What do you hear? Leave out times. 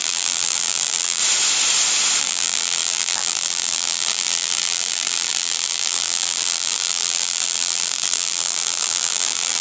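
2 kW IPG fiber laser cutter cutting silver sheet: a loud, steady high hiss of the assist gas jetting through the cutting nozzle.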